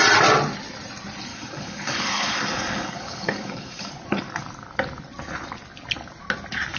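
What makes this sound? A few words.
pouring water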